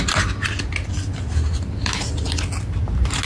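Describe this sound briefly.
Makeup compacts and packaging being handled: faint scattered clicks and light rustling, with a few sharper clicks as the cases are moved or opened.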